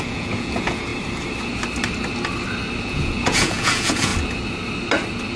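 A slotted spatula scraping and tapping against a glass baking dish as food is scooped out, with a scraping patch about three seconds in and a sharper knock near the end, over a steady background hum.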